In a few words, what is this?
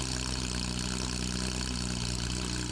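car engine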